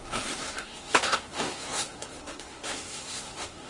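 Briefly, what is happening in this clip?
Scattered, irregular light clicks and scratches from a cat moving about: paws on plastic and litter, and at a bowl.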